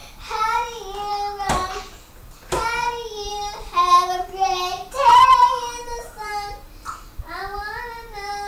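A young girl singing unaccompanied, holding high notes in short phrases with brief breaks between them. A few sharp taps sound along with the singing.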